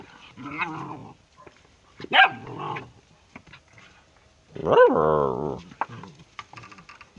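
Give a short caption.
Several dogs barking and yelping in short, separate cries.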